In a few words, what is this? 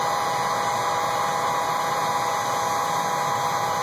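heat gun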